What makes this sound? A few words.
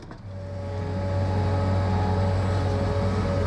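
excavator engine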